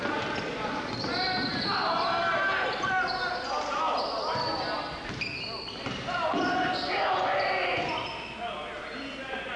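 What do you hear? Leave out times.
Live basketball game on a hardwood gym floor: a ball bouncing, many short squeaks from sneakers, and shouts from players and spectators, all echoing in a large gym.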